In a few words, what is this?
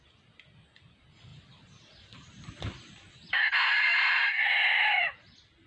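rooster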